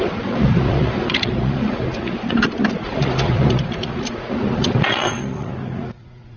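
Light metallic clicks and clinks as a 10 mm bolt is handled and threaded by hand into an aluminium Subaru EJ25 engine block, with one louder ringing clink about four and a half seconds in. A steady hum runs underneath and cuts off suddenly about five and a half seconds in.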